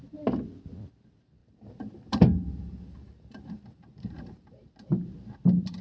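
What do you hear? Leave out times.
Irregular metal clanks and knocks of a hand tool working on a clutch pressure plate and flywheel.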